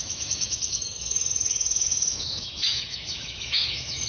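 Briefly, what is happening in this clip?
Birdsong from a bird video for cats playing on a TV: rapid high chirps and trills from small songbirds.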